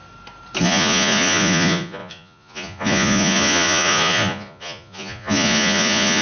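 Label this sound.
air impact wrench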